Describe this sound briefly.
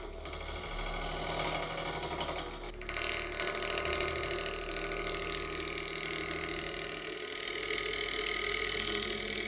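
Robust wood lathe spinning a cube-shaped blank of burl wood and blue resin while a gouge cuts it, a rapid rattling of an interrupted cut as the tool meets the passing corners.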